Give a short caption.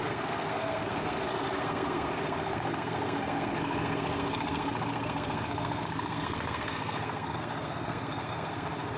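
Heavy farm machinery running: a steady engine drone with several held tones.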